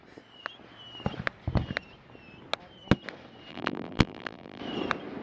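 Fireworks going off: a quick run of sharp pops and bangs, with the two loudest reports about three and four seconds in.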